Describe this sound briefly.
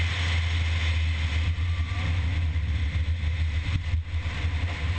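Mini car driving at speed on a winding road.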